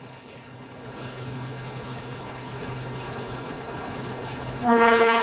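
A pair of ST44 'Gagarin' diesel locomotives (Soviet-built M62, two-stroke V12 diesels) passing with a freight train, their low engine drone growing louder as they come by. About four and a half seconds in, a loud horn blast lasting just over a second.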